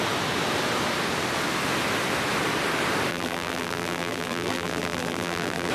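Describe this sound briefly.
Ocean surf breaking along the beach: a loud, steady rushing wash with no distinct single crashes.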